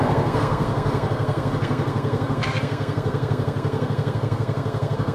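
Yamaha YZF-R3's parallel-twin engine running steadily at low revs, an even pulsing beat with no rise or fall in pitch.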